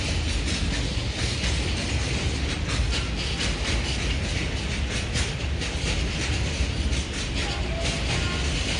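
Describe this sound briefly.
Freight train wagons rolling past close by.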